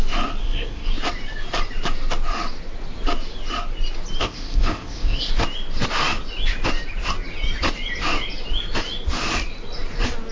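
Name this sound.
wool comb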